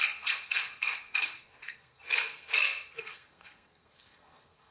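Inlet fitting being screwed by hand onto the threaded end of a high-pressure compressor's cylindrical air filter tube: a quick even run of light ticking clicks, about five a second, slowing to a few single ticks and stopping about three seconds in.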